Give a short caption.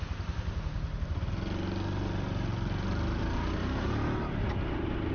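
Honda Super Cub C125's air-cooled single-cylinder four-stroke engine and exhaust running steadily on the road, the revs rising and falling a few times.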